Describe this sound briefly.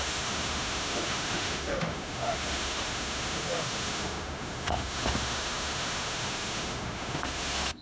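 Concrete pump hose pouring concrete into a footing trench: a steady hissing rush with a few sharp clicks.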